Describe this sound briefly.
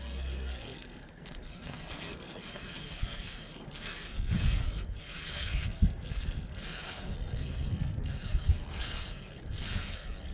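Spinning reel being cranked to retrieve a cast lure: mechanical ticking and a steady high whir as the line comes in, with gusts of wind rumbling on the microphone.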